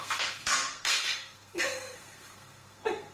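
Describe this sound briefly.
A ceramic tart dish being handled while its inside is rubbed with butter.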